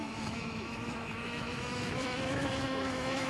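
Small engine of a radio-controlled racing powerboat running flat out with a steady, high-pitched tone, its pitch edging up slightly and growing louder as the boat approaches.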